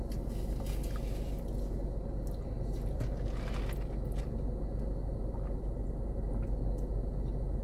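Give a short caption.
A person chewing a mouthful of fish sandwich, mostly bread, pickle and sauce, over a steady low hum.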